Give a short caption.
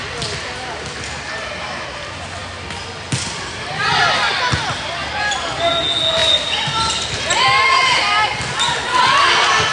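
Indoor volleyball rally in a large hall.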